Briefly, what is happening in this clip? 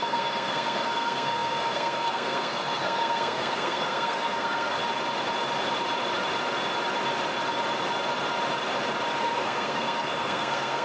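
Metal lathe running under power, turning a 4140 steel shaft with an indexable insert tool: a steady gear whine over an even hiss of machine and cutting noise.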